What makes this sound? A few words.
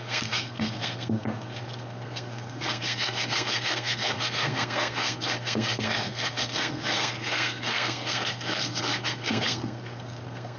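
paintbrush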